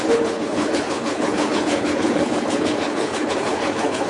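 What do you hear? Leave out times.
Freight car rolling at speed, heard from out on the car's end platform: steady running noise of steel wheels on rail with a faint steady hum.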